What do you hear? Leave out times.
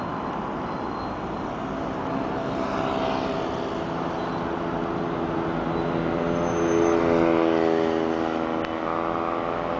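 Steady rumble of vehicle traffic.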